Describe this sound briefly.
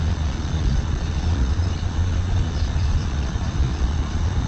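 Steady outdoor background noise: a constant low hum under an even hiss, with faint high chirps that may be insects.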